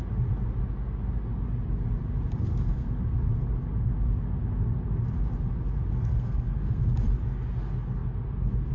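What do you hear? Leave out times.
Car on the move: steady low rumble of road and engine noise, with a few faint clicks.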